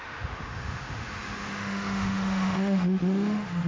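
Alfa Romeo 75's 3.0 Busso V6 approaching at speed and passing close by, its steady engine note growing louder, dipping in pitch twice near the end as the car goes past.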